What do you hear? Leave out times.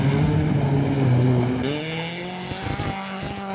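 Rally car engine revving hard as the car drives through a shallow river ford.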